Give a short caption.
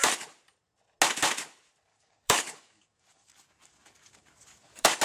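Pistol fired in a long, irregular string of about thirty shots, many in quick pairs.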